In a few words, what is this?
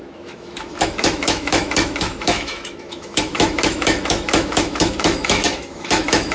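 power hammer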